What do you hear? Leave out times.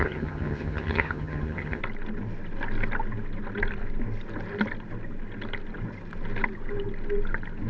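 Racing paddle strokes splashing on both sides of a Nelo Vanquish sprint kayak at race pace, with water rushing along the hull in rhythmic surges.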